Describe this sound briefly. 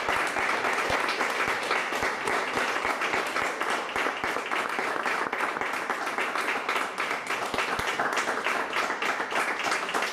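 A small audience applauding.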